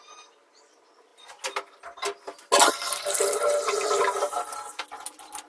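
Water running from a chrome pillar tap over a hand and splashing into a ceramic washbasin. It starts suddenly about halfway through, after a few light clicks, and eases off near the end.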